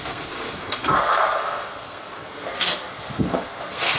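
A few short knocks and scuffs, the loudest about a second in and others near the end, from a kitten scuffling with a plush toy horse on a wooden floor.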